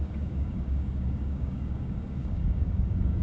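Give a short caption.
Inside the cabin of a Kia K3 pulling away and driving.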